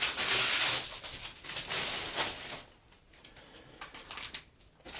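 Plastic packaging rustling and crinkling as parts are handled, with light taps as they are set on a wooden table. It dies down to a few faint ticks about three seconds in.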